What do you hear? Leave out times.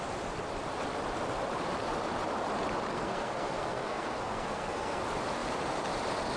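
Steady rushing noise of ocean surf, with some wind on the microphone.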